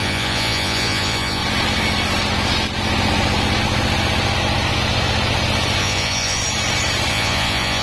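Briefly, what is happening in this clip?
Diesel-driven band sawmill running steadily while Wadang timber is fed through the band saw blade: an even, continuous machine drone.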